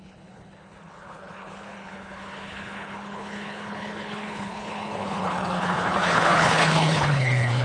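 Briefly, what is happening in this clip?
A rally car's engine at full throttle on a gravel stage, growing louder as it closes in. It passes close, loudest with a rush of gravel and tyre noise, and its pitch falls as it goes by. After a sudden change a rally car's engine runs on steadily.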